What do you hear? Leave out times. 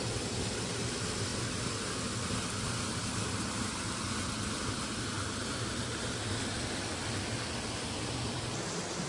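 Rushing water of a rocky stream tumbling down a cascade and a small waterfall: a steady, even rush.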